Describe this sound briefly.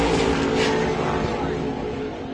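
Drag race cars launching off the starting line at full throttle, their engine note climbing as they pull away and fading down the track.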